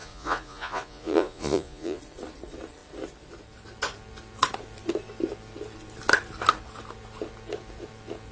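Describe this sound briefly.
Pieces of clay pottery being bitten and chewed close to the microphone: sharp crunching cracks at an uneven pace, with softer grinding between them.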